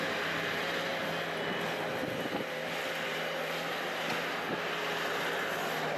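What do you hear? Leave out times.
2005 Bobcat S300 skid steer's diesel engine running hard as the machine drives and turns on gravel, with a steady whine over the engine noise.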